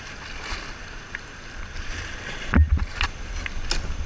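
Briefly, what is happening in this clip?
Kayak being paddled down a very shallow, gravelly stream: a low steady rush of water with scattered knocks and clicks from the paddle and plastic hull against stones and wood.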